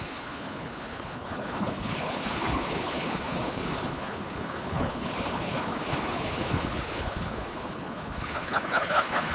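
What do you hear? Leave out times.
Sea waves breaking and washing onto a beach.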